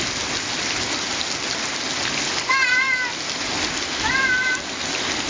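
Steady rain falling on the ground and a puddle. A small child gives two short high-pitched vocal calls, each rising then holding, about two and a half and four seconds in.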